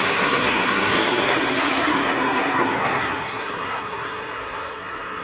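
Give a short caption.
Grain hopper wagons of a freight train rushing past at speed, their wheels loud on the rails.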